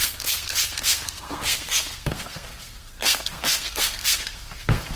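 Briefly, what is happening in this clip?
Stiff-bristled scrub brush scrubbing a plastic interior trim panel wet with plastic and leather cleaner.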